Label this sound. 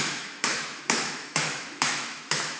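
jump rope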